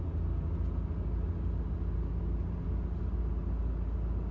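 Steady low rumble of engine and tyre noise inside the cabin of a Suzuki Jimny JB23 cruising on an expressway.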